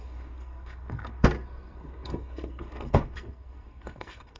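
Pickup truck door being opened: a sharp latch click, a second one about a second and a half later, and smaller clicks and knocks of handling around them.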